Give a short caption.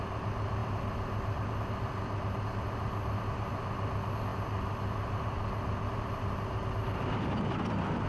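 Tow truck engine idling steadily.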